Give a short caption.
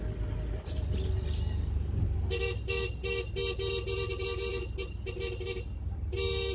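Street traffic.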